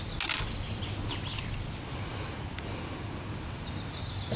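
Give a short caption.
Steady, quiet outdoor background noise with faint bird calls, and a few small clicks from hands handling a hard plastic bait container and a boilie needle while threading it onto a hair rig.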